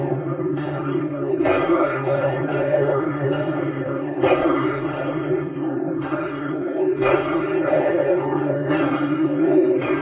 Enghien, Belgique - Enghien bell
Solo of the Enghien big bell. This is an old bell dating from 1754 and it weights 3 tons. Recorded inside the tower.
Edingen, Belgium, 25 May 2013